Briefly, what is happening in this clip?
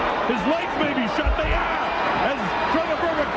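Arena crowd cheering and shouting at a heavyweight knockout, many voices overlapping without a break, with a few dull thumps.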